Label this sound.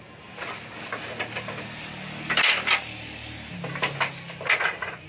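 wood pieces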